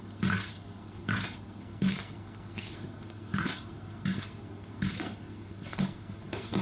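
A utensil stirring in a bowl, knocking and scraping against its side about once a second and a little quicker near the end, as whipped egg whites are folded into sponge-cake batter.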